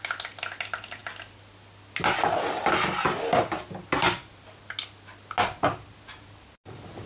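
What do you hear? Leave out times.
Wooden spoon stirring thick lentil soup in a stainless steel pot.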